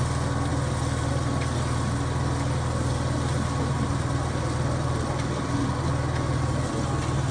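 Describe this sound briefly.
Engine of a Cormidi C85 tracked dumper with self-loading concrete mixer running steadily.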